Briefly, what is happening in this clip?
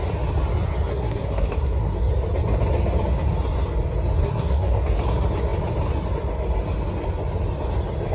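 Freight cars of a long manifest train rolling past close by: a steady, loud rumble of steel wheels on rail.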